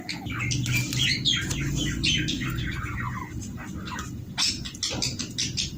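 Small birds chirping faintly in the background over a low steady hum. A patter of sharp clicks comes in the last couple of seconds as rice is tipped into the pot.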